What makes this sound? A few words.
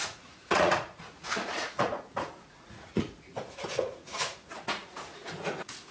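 scraping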